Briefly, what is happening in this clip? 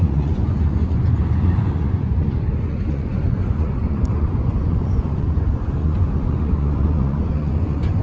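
Road traffic noise from a busy roadside: a steady low rumble of vehicles passing.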